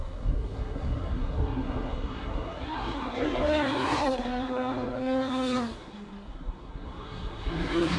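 Classic Japanese superbike racing motorcycles going past at high revs, one after another. A loud pass comes about three and a half seconds in, its engine note stepping down in pitch before dropping away suddenly, and another bike passes near the end.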